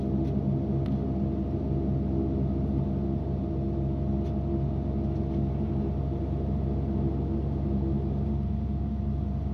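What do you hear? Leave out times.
Saab 340B Plus's GE CT7 turboprop engines and propellers running at steady taxi power, heard from inside the cabin. The result is a constant, even hum with several steady tones in it.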